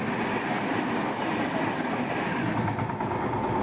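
A passenger train passing close by at speed: steady loud wheel-and-rail noise that starts abruptly just after a split-second gap.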